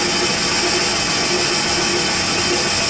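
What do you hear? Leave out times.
Metal lathe running slowly while its tool takes a fine cut on a hot-rolled steel flywheel blank, a steady mechanical running.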